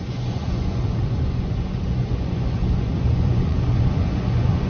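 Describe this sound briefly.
Mark VII soft-touch car wash heard from inside the car's cabin: a steady, muffled low rumble of the machine's brushes and water spray working over the car.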